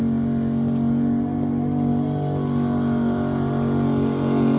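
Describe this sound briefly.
Nissan Titan pickup's engine under full load pulling a truck-pull sled.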